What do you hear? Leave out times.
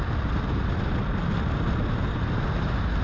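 Steady wind rush on the microphone and tyres rolling on asphalt as a gravity-powered speedtrike descends at speed.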